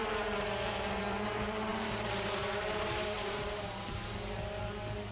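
Xiro Xplorer quadcopter's motors and propellers whining in flight, a steady multi-tone drone whose pitch bends slightly near the start and which slowly fades as the craft moves off.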